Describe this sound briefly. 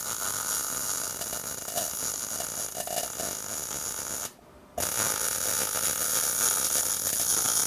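MIG welding arc on solid (hard) wire laying the root pass on a pipe joint.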